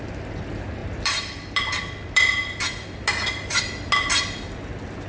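Metal spoon clinking against a plate while food is scraped off it into a pan: about nine sharp, ringing clinks in quick succession, starting about a second in.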